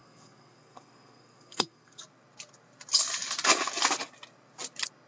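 A stack of trading cards being shuffled through by hand. A few sharp card clicks come first, then a dense patter of sliding and flicking cards about three seconds in that lasts just over a second, then a few more clicks near the end.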